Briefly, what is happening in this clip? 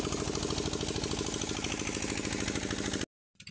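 Irrigation pump engine running steadily with a fast, even chugging, with water rushing through the channel underneath.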